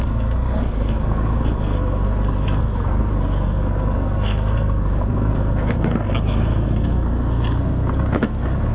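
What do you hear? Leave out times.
BMW R1200GS Adventure's boxer-twin engine running steadily as the bike rides a rough dirt trail.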